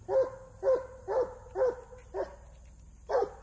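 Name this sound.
dog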